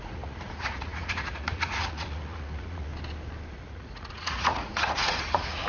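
Pages of a paper picture book being handled and turned: light paper rustles and ticks, then a louder rustle of a page turning about five seconds in, over a low steady hum.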